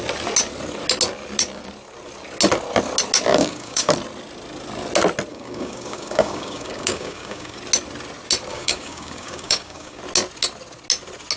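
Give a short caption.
Two spinning Beyblade tops, Storm Pegasus 105RF and Lightning L-Drago 100HF, in a plastic stadium.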